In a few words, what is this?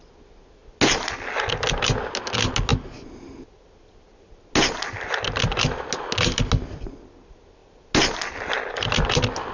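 rifle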